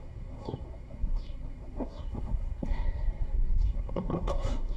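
Birds calling in short repeated chirps, with a few sharp clicks and knocks about four seconds in from the plastic air filter cover being fitted and fastened on the generator engine.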